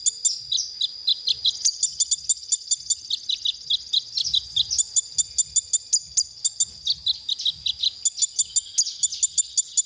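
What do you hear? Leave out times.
Male kolibri ninja sunbird (van Hasselt's sunbird) singing.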